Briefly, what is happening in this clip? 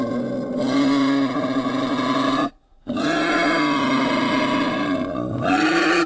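Eurasian red squirrel calling.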